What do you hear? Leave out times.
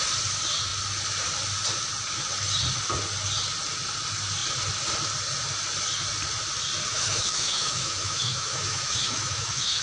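Boneless chicken pieces with ginger-garlic paste frying in oil in a metal pot, a steady sizzle with small crackles, while a silicone spatula stirs them now and then. The chicken is being fried until the water from the ginger-garlic paste cooks off.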